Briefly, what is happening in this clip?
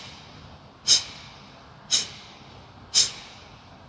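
Yoga breathing exercise.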